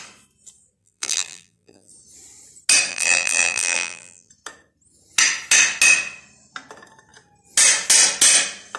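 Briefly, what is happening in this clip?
Hammer striking a steel drift set into the gear-shift lever housing of a Yağmur 510 tiller gearbox. The blows come in quick bursts of several ringing metal-on-metal strikes with short pauses between.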